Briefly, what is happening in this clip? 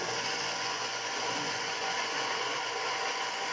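Wood lathe spinning a spindle while a turning tool cuts into it, a steady cutting noise of wood shavings being peeled off.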